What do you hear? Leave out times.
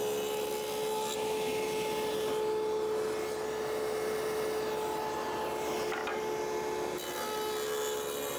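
Table saw running with a steady whine, its blade cutting a dado groove into wooden rail stock in repeated passes, the cutting noise swelling and fading as each piece is fed through. The dado is being widened a little at a time to fit a plywood panel.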